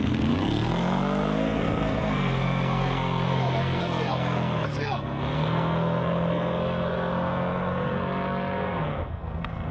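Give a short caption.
Drag-racing engines on the starting line.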